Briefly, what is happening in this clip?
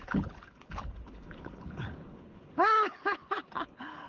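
Handline hauled in over the side of a wooden outrigger canoe with a needlefish on it: scattered knocks and splashes against the hull.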